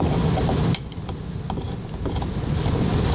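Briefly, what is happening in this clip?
A bulldog gnawing on a coconut.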